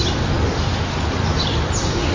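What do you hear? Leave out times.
Many small birds chirping continuously over a steady low rumble.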